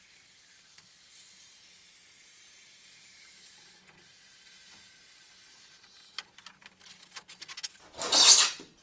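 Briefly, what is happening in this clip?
Foam insulation panel being cut and worked with a wire-blade hot knife: a faint steady hiss.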